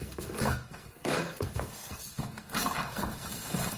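Cardboard packaging rustling and scraping as a boxed espresso machine is pulled out of a cardboard shipping carton, with a sharp knock about a second in.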